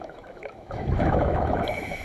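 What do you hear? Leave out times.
Scuba diver breathing through a regulator underwater.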